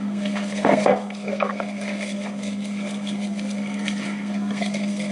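A short clatter of tableware being set down and handled on a table, with a water glass among it, about a second in, then a smaller knock just after. A steady low hum runs underneath.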